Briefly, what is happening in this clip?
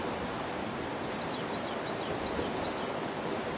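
Steady rush of flowing river water.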